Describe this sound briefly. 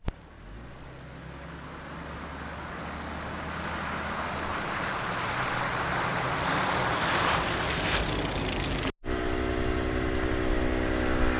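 Jeep Cherokee XJ driving on a dirt road.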